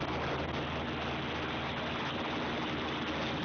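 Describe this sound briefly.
Airboat engine and caged propeller running at speed: a loud, steady drone with a stack of low, even tones beneath it.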